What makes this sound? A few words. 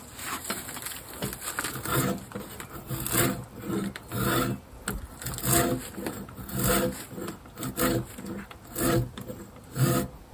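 hand tool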